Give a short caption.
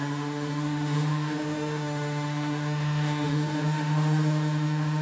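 A Black+Decker random orbital sander starts up and runs steadily while sanding old antifouling paint off a boat hull.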